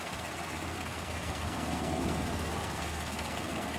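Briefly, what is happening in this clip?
Hyundai Santa Fe's 3.3-litre GDi V6 idling with a steady low hum.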